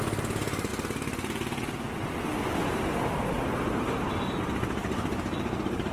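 An engine running steadily, with a fast even pulse and no change in speed.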